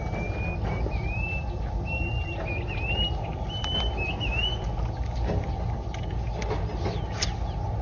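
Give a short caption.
Outdoor ambience over a steady low rumble.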